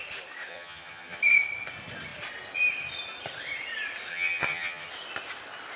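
Birds singing in short whistled phrases, the loudest in the first half, with a few sharp impacts of a futnet ball being kicked and bouncing on the court in the second half.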